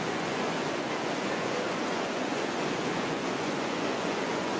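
Fast-flowing floodwater rushing and churning, a loud steady rush of water.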